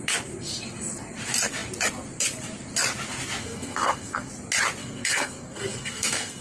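Spatula scraping and knocking against an aluminium wok while stir-frying noodles: about ten sharp, irregular clanks and scrapes.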